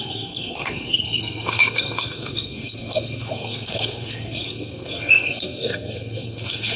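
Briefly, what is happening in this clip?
Armoured suckermouth catfish being put into a steel stockpot of water: scattered light knocks, clicks and small splashes as the bony fish hit the pot and each other, over a steady faint high-pitched hum.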